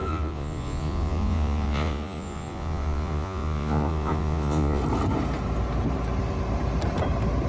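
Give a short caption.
Mack MR rear-loader garbage truck's diesel engine running, with scattered clanks and knocks.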